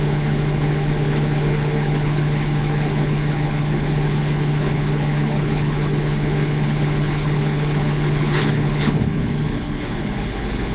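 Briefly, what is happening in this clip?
Pushback tug's engine idling with a steady low hum.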